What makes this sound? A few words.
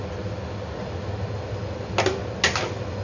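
wok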